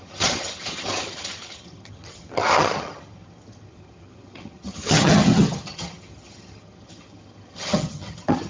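A cat moving about in cardboard boxes, scraping and rustling against the cardboard and packing paper in several short bursts. The loudest is a thump about five seconds in, and two short knocks come near the end.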